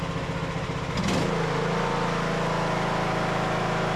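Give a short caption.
Craftsman LT2000 riding mower engine running steadily just after being started on choke with a new carburetor fitted.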